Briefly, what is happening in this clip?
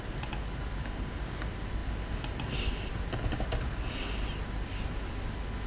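Computer mouse clicks and a few keyboard keystrokes: sharp, scattered clicks, some in pairs.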